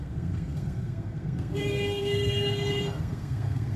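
Street traffic with motorcycle engines running close by, a steady low rumble. In the middle a vehicle horn sounds once, a held tone lasting about a second and a half.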